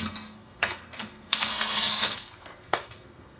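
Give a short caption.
Impact wrench spinning lug nuts onto a car wheel in about five short whirring bursts, with sharp clicks and knocks between them as the socket moves from nut to nut. The wrench is set low, just to snug the nuts before they are torqued by hand.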